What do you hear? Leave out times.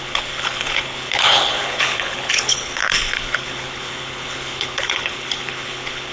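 Scattered metallic clicks and clinks of the angle grinder being handled and its disc changed.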